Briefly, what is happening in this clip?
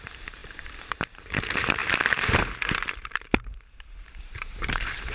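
Waterfall spray hitting a body-worn camera at close range: a dense crackle of droplet hits over the rush of falling water.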